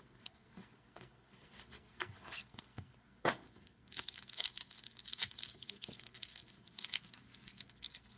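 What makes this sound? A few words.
card pack wrapper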